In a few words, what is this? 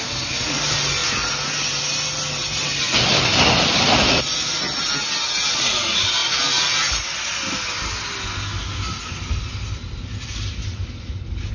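saw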